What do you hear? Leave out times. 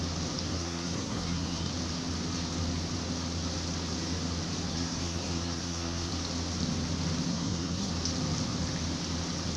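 Steady rain falling, an even hiss of water that does not let up, with a low steady hum underneath.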